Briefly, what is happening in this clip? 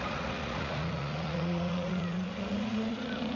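Diesel GMC pickup's Duramax V8 running at full throttle under heavy load while pulling a sled.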